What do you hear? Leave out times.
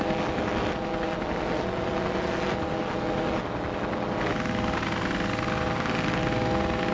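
A loud, dense blend of layered noises: a steady wash of noise with several sustained droning tones over it.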